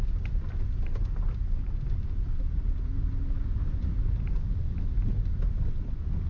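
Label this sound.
car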